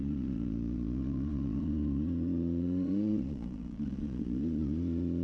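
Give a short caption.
Motorcycle engine idling.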